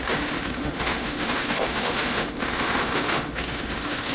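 Mustard-coated fish pieces being mixed and tossed by hand in a dry cornmeal breading mixture, giving a soft, irregular rustling and scraping.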